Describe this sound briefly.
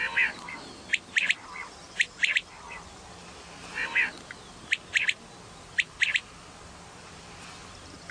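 Common quail calling: short nasal calls broken up by pairs of sharp, high, quick notes, repeated several times.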